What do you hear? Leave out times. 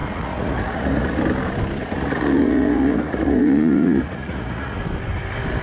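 Off-road motorcycle engines revving hard, the pitch rising and falling over and over as the throttle is worked.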